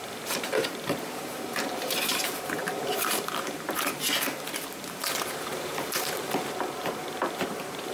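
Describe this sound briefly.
Soft homemade butter slime, made from glue, borax, baby powder and liquid foundation, being folded, squeezed and poked with the fingers: faint, irregular sticky clicks and crackles.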